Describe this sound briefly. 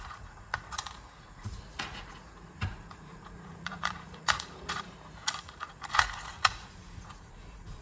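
Irregular small clicks and taps of small metal posts and screws being handled and fitted into a clear plastic radio box.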